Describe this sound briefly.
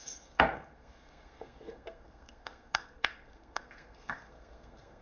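Hand pepper mill grinding over raw beef cubes in an enamel tray: a run of dry, quick clicks.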